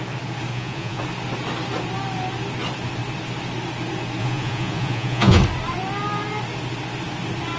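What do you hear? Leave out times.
Steady low background hum.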